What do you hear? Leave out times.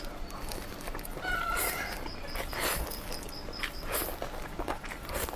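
Close-up eating sounds: stir-fried rice noodles slurped and chewed, with many short wet mouth clicks and smacks.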